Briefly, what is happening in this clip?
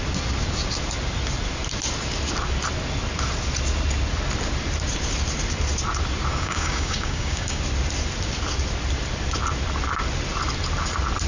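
Plastic guitar picks being picked up and slid into a small leather pick case: faint scratching and light clicks of plastic against plastic and leather.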